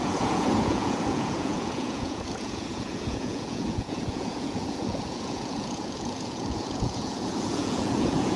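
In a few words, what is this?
ocean surf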